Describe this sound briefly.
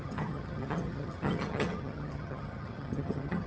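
Komatsu PC210 hydraulic excavator's diesel engine running steadily.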